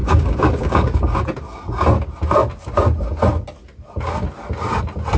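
Stanley No. 55 combination plane cutting along the edge of a wooden board in a quick series of short strokes, the iron scraping and rasping through the wood with each pass; the strokes stop at the end.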